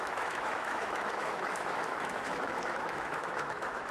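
A crowd applauding steadily, dense clapping.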